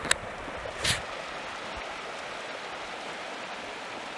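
Steady rushing water noise on the lake, with a faint click just after the start and a short splash about a second in.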